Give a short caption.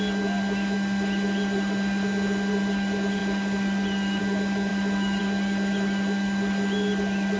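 Glowforge laser cutter running as it cuts 1 mm tag board: a steady hum, with short high whines now and then as the laser head moves.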